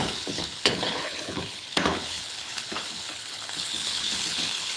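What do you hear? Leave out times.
Chopped tomatoes and onions sizzling in a nonstick frying pan.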